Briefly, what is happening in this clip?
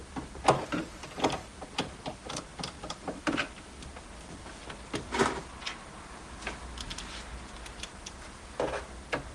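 Irregular small clicks and taps of a screwdriver turning the screws that fix the stand's metal bracket to the back of a Dell OptiPlex 3011 all-in-one PC, with knocks of the stand and tool being handled.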